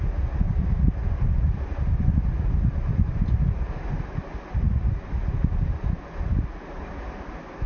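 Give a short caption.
Low, gusty rumble of moving air buffeting the microphone, swelling and fading irregularly.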